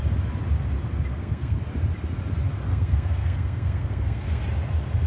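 CN double-stack intermodal container cars rolling past on the rails, a steady low rumble.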